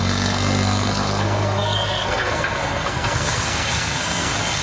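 An engine running low and steady under street traffic noise, fading out about two seconds in. A single short high beep sounds around the same moment.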